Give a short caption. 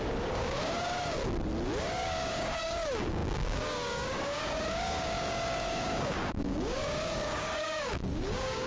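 Bantam 210 racing quadcopter's brushless motors and propellers heard from its onboard camera.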